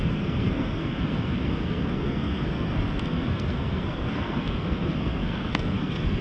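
Wind buffeting an action camera's microphone: a steady low rumble of noise, with a few faint ticks now and then.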